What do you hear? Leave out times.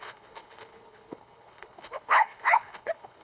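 Hunting dogs barking in short, loud yelps.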